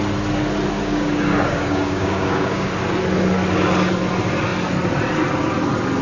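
A steady low mechanical drone, like a distant engine running, with a few low hum tones that drift slowly in pitch.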